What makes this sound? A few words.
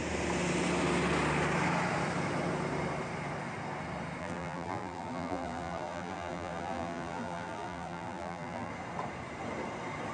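train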